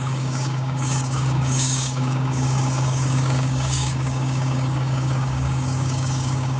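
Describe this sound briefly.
A steady machine hum runs throughout. Over it come repeated short hissing bursts at irregular intervals, a dozen or so, like blasts of air or spray.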